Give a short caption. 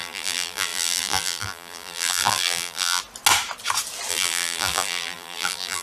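A laptop's bottom cover being pried off: a thin opening tool worked around its edge makes irregular sharp clicks and cracks as the cover's clips let go, with short scraping sounds in between.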